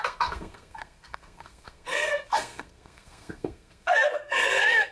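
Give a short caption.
Short bursts of people's voices, with rustling and handling clicks from the bedding between them.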